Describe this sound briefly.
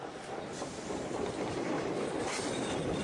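Small electric railcar of the Choshi Electric Railway running past close by, its wheels and running gear rumbling louder as it approaches, with a high wheel screech as it passes.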